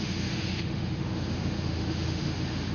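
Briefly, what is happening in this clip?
Motorised tank sprayer's pump engine running steadily, with the hiss of the hand spray lance as it sprays grape bunches.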